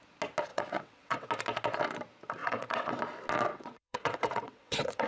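Plastic toy figurines hopped and tapped by hand along a wooden floor: a run of quick clicks and knocks in clusters.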